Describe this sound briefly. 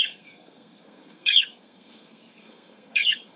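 Parakeet chirping.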